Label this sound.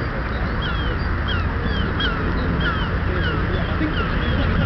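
bird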